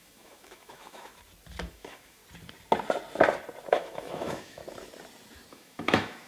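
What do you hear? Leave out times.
Hands handling trading cards and their packaging: irregular rustles, scrapes and light taps as plastic card sleeves and a small black box are moved about and set down on the table, ending with a sharper tap.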